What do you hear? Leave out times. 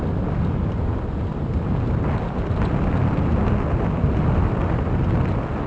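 Steady low rumble of wind buffeting a bike-mounted camera's microphone, mixed with bicycle tyres rolling over a gravel trail covered in fallen leaves.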